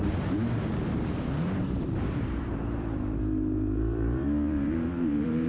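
Dirt bike engine revving up and down as it is ridden hard. The note drops as the rider eases off into a corner about three seconds in, then climbs again as he gets back on the throttle, with wind noise across the helmet camera's microphone.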